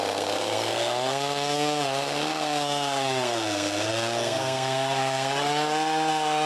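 Two-stroke gas chainsaw cutting a branch stub off a large dead black cherry log, engine held at high revs. The pitch dips briefly as the chain loads up in the wood about one and a half and three and a half seconds in. Near the end the revs jump as the cut breaks through.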